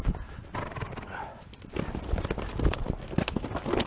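Horse's hooves drumming on turf at a canter or gallop: a run of irregular dull thuds that come thicker and louder from about halfway through.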